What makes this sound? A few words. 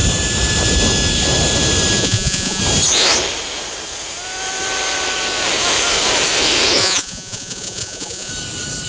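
zipline trolley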